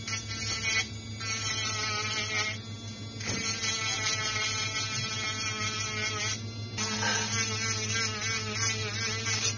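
KOMAX 12V mini rotary tool running with a steady high whine, its sanding-band drum grinding against a 3D-printed plastic part. The grinding hiss comes in several passes, swelling and dropping as the drum is pressed on and eased off.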